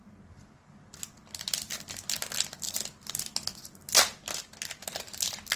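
Foil wrapper of a Pokémon TCG Paldea Evolved booster pack crinkling as it is handled and torn open: dense, irregular crackling starting about a second in, with the loudest crackle near the middle.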